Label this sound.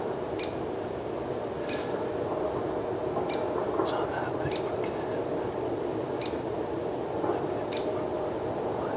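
bird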